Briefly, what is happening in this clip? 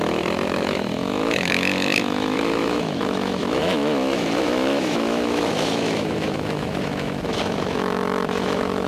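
Dirt bike engine heard close up, revving up and down through the gears.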